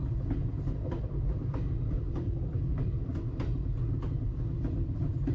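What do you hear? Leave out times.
Alaska Railroad passenger train running along the track: a steady low rumble of the cars with many irregular sharp clicks of the wheels over the rails.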